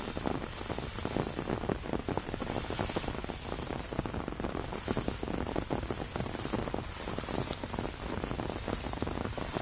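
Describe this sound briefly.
Rain falling on an umbrella overhead.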